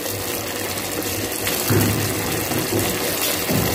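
A pot of drumstick curry thinned with tamarind water simmering on the stove: a steady, low watery hiss, with one soft knock about two seconds in.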